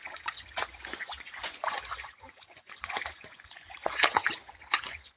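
Shallow pond water splashing and sloshing in short, irregular splashes as people wade and grab at fish in the drained pond.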